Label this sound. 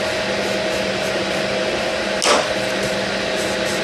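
crayons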